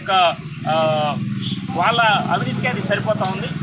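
A steady low engine drone of a motor vehicle running, heard under a man talking.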